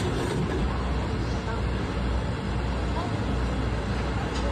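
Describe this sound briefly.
Busy racing pit background.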